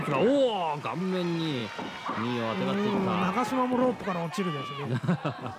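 Voices talking or calling out almost without pause, fairly high-pitched; no impacts or other sounds stand out.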